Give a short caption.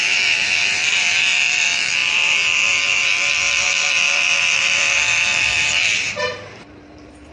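Electric hair clipper buzzing steadily as it trims hair at the nape.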